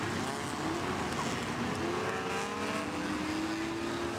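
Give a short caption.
Pack of enduro stock cars running at speed on an oval track, several engines rising and falling in pitch as they pass.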